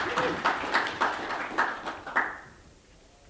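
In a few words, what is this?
applause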